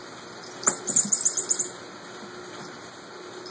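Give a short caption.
Rapid high-pitched jingling in bursts from a kitten batting and biting a hanging toy mouse.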